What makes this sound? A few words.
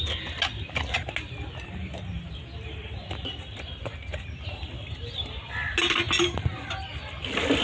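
knife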